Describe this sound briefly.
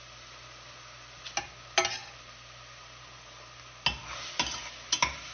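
Metal spatula scraping and clanking against stainless-steel pans while cooked ground pork is scooped into a pot, over a steady sizzle of frying.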